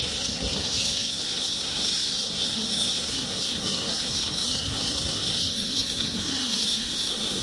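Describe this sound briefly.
Convair 580's two Allison turboprop engines running with propellers turning: a high turbine whine that rises slowly in pitch throughout, over a low propeller drone.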